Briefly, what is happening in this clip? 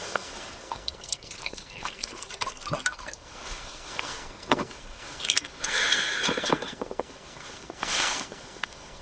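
Shochu being poured from a bottle into a titanium mug.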